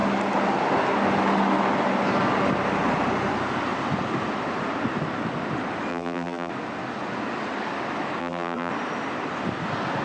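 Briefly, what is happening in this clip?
Electric street trams running on city street track among road traffic.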